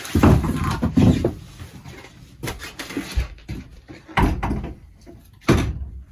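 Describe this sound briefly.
Split firewood logs being carried in and set down by a wood stove.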